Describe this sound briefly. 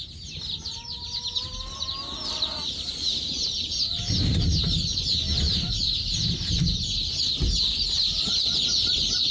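A crowd of day-old chicks peeping nonstop, many high chirps overlapping into one continuous chatter.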